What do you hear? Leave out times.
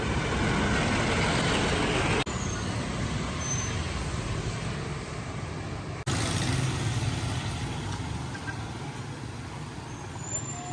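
Busy town street ambience: motor scooter and traffic noise passing, with voices in the background.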